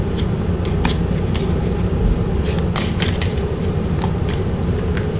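A deck of tarot cards being shuffled by hand: irregular soft snaps and slaps of card against card, a few a second, over a steady low hum.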